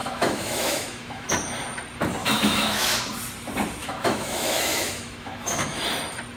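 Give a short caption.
A 21-foot double-folding sheet-metal brake working a length of metal trim.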